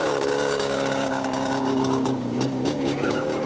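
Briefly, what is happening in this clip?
Small two-stroke motorcycle riding off.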